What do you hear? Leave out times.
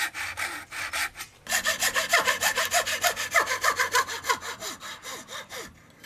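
Hand saws cutting wood: repeated back-and-forth saw strokes in several long spells, with short breaks between them.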